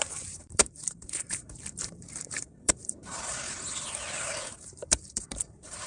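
Hands squeezing and slapping wet mud in a plastic tub, played at double speed: a run of sharp wet smacks and squelches, with a steadier wet sloshing for about a second and a half in the middle.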